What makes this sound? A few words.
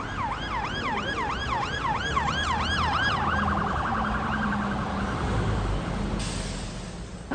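siren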